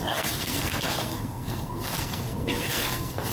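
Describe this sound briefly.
Plastic cling wrap crinkling and rustling in short, irregular spells as it is handled and pulled off a fruit cup.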